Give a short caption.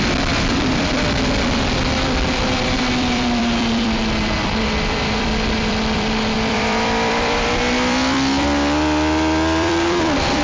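Suzuki GSX-R1000 K3's inline-four engine under race throttle, revs rising and falling through the gears.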